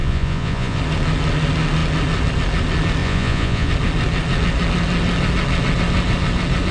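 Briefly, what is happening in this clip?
A motor running steadily with a pitched whine.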